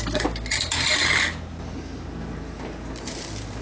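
Metal screw lid of a glass mason jar being twisted and handled: a quick run of metallic clinks and scrapes in the first second and a half.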